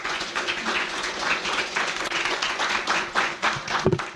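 A small audience applauding, building at once, then thinning and fading out near the end. One louder single knock about three and a half seconds in.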